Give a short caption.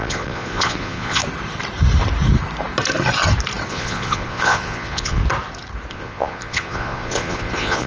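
Close-up eating sounds: a metal spoon clinking and scraping on a plate, with chewing and mouth sounds in between.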